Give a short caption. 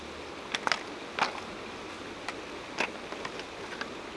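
Irregular sharp clicks and knocks of large flamboyant-tree seed pods being picked up off the ground and gathered into an armful, knocking against each other and against twigs, over a steady hiss.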